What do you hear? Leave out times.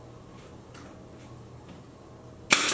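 Wooden cedar shingles clacking and tapping as they are picked up and set against a plywood box.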